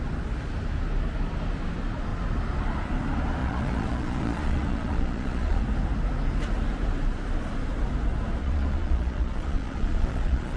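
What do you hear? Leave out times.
Road traffic on a busy multi-lane city street.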